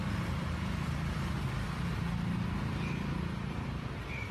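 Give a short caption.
Honda Activa scooter's small single-cylinder four-stroke engine idling steadily.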